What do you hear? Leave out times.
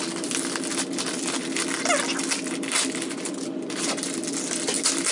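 A mailed package being handled and opened: a scattered run of crinkles, rustles and small clicks from the packaging, over a steady low hum.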